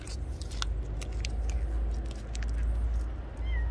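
Cat biting and chewing at a treat held out by hand: a run of sharp clicks over a low rumble. A kitten gives one short, faint mew near the end.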